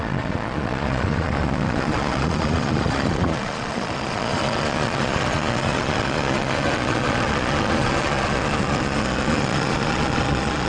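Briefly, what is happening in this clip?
Case IH MX255 tractor's 8.3-litre six-cylinder turbo diesel idling steadily.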